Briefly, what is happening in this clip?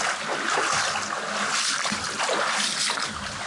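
Footsteps splashing and crunching through a shallow, stony stream: irregular steps and small splashes over the hiss of running water.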